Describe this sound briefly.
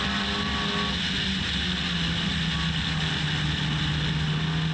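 Dodge Neon race car's four-cylinder engine under racing load.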